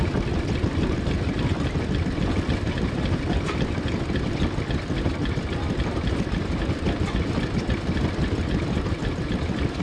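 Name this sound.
stationary engine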